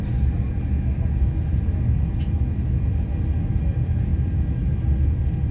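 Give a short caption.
Boeing 787 Dreamliner's jet engines heard from inside the cabin, spooling up to takeoff thrust.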